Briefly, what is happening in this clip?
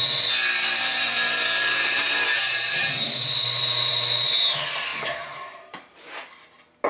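DeWalt radial arm saw switched on, its motor running with a steady hum and high whine.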